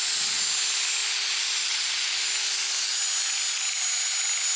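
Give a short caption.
Electric tube sander, an angle grinder fitted with a belt polishing attachment, running with a 400-grit belt on a 5/8-inch stainless steel bar to sand out dents left by the press. A steady, loud motor whine over the hiss of the abrasive belt.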